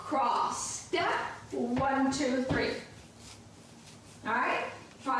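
A woman speaking in short phrases with brief pauses between them.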